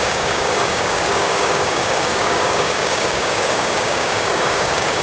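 Steady hiss from the helicopter's intercom audio feed with no one keyed in. The engine and rotors are not plainly heard through it.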